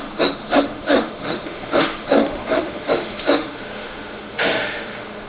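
A thumb rubbing and scratching at the paper label of a glass beer bottle: about ten short rasping strokes in quick succession, then a single stroke near the end.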